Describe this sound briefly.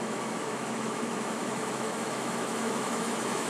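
Heavy dump trucks running and moving past at close range: a broad engine and tyre rumble.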